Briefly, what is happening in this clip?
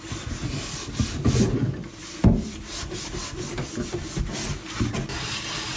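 Gloved hand scrubbing the burnt-on crust off the bottom of a pot in a stainless steel sink, a steady rasping scrub broken now and then by short knocks.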